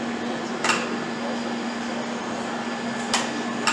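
Workshop background of an assembly line with a steady low machine hum, broken by three sharp metallic knocks, one about a second in and two close together near the end, as metal parts and tools are handled at the assembly station.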